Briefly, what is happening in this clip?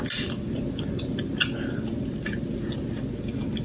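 A person quietly chewing food close to the microphone, with faint mouth ticks.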